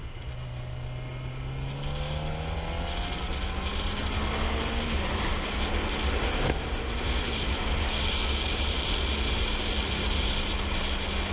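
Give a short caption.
Sport motorcycle engine under way, heard over heavy wind rumble on the microphone.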